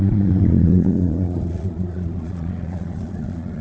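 A motor vehicle's engine passing close by, growing louder to a peak about a second in and then fading away.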